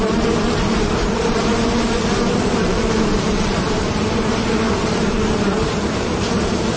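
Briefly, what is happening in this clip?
Many honeybees buzzing as they fly in and out at a beehive entrance: a steady, continuous hum.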